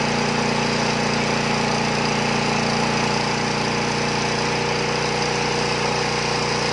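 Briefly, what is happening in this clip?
Bandsaw mill running steadily under load as its band blade cuts through a hardwood burl on a log.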